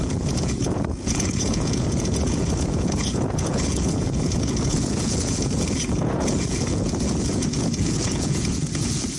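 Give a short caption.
Mountain bike rolling fast down a dirt trail, heard from a camera mounted on the bike.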